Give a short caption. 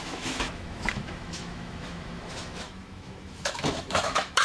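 Small yellow metal braising pots clattering and clanking against each other as they are handled and stacked.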